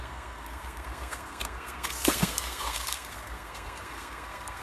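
Two sharp knocks close together about two seconds in, over a steady low rumble and scattered small clicks.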